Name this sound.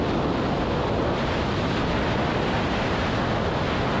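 wind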